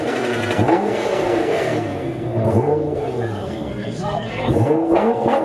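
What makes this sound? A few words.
car engine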